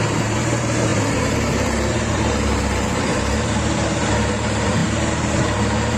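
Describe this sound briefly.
Two-wheel-drive farm tractor's diesel engine running steadily under heavy load, its pitch shifting a few times, as the tractor strains to pull a stuck trailer out of soft mud.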